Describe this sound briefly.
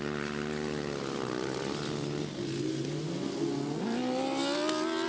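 Several racing lawnmower engines revving up and easing off as the mowers pass one after another, their pitch rising and falling.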